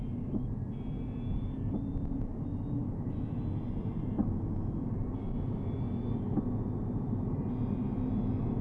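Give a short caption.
Tesla Model S 85 drive unit heard from inside the cabin as the car pulls away and speeds up: a whine that climbs steadily in pitch over a growing rumble.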